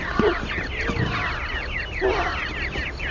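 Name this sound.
chicks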